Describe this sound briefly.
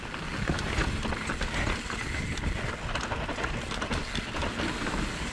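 A moving vehicle, heard as a steady rumble, with wind buffeting the microphone.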